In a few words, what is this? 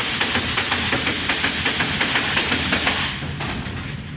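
nailing machine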